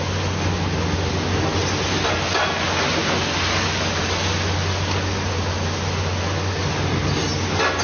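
Large hydraulic excavators' diesel engines running steadily with a constant low hum. There is a sharp knock about two and a half seconds in and another about seven and a half seconds in.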